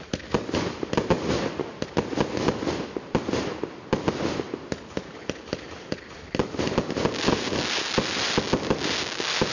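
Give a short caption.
A 120-shot, 30 mm fireworks cake firing shot after shot in fast, unbroken succession: sharp launch thumps and aerial bursts overlapping.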